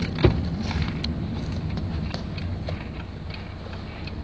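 Crunchy cream-and-onion snack being eaten close to the microphone: scattered small crunches and clicks, one sharper about half a second in, over a low background rumble that slowly fades.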